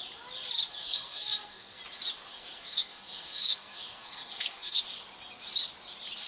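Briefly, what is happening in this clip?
House sparrows at a nest box.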